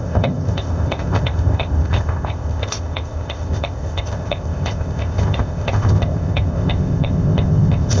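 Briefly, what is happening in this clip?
Truck's diesel engine running, heard from inside the cab.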